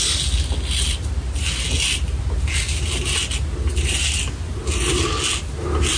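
Safety razor scraping through lathered stubble in a series of short, faint strokes, roughly one a second.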